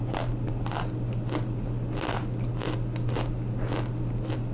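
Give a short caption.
Close-miked crunching of a hard, granular lump of elephant clay being bitten and chewed.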